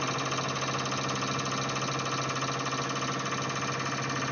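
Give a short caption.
CR926 common rail test bench running an injector test: its drive motor turning the high-pressure pump while the mounted common rail injectors fire. A loud, steady machine drone with a strong low hum and several steady whining tones, unchanging throughout.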